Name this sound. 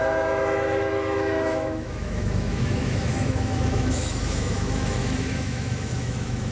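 freight train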